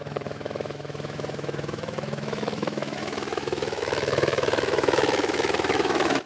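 Helicopter rotor chopping as it approaches, growing steadily louder, with its pitch rising and then falling, before it cuts off suddenly near the end.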